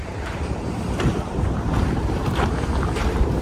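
Wind buffeting the microphone outdoors, a fairly quiet, uneven low noise.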